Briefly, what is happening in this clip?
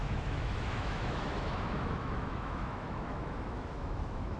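A car driving on a wet city street: a steady low rumble of engine and road noise, with the hiss of tyres on wet asphalt swelling several times.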